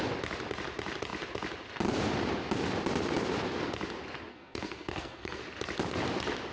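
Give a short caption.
A 49-shot cake firework with 30 mm tubes firing a rapid, continuous run of shots as stars launch and burst overhead.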